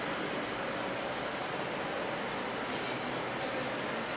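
Automated chocolate-moulding machine running: a steady mechanical noise, with a few faint ticks about a second in.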